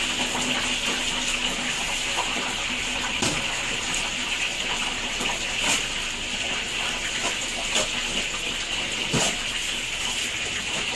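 Steady rushing hiss of a food-stall kitchen with five short, sharp knocks at uneven intervals; the loudest comes about three seconds in.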